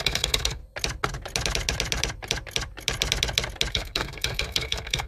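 Manual typewriter keys clacking in quick runs of sharp strikes, with short pauses between the runs, as a line of text is typed.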